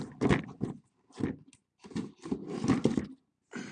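Cardboard and plastic packaging of a sealed trading-card case being torn open: a run of short, irregular rips and rustles with brief pauses between them.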